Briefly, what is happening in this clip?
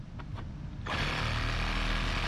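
Cordless reciprocating saw with a Bosch wood-and-metal blade sawing through a wooden broom handle in two runs.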